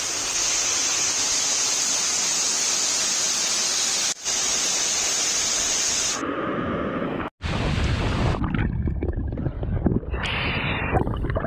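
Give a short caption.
Waterfall pouring close by: a steady rush and hiss of falling water and spray, broken by a few brief dropouts.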